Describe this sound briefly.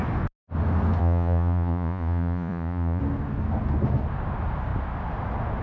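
City street traffic noise: cars and other vehicles running.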